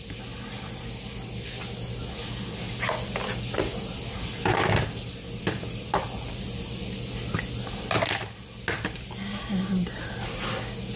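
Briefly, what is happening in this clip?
Hard plastic clicks and knocks of clear acrylic stamp blocks and an ink pad being handled and set down on the craft table: about eight short, sharp taps spread out.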